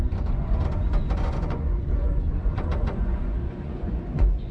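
Electric forklift truck driving, with a steady low rumble and scattered sharp knocks and rattles.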